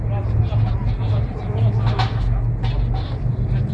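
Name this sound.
rumble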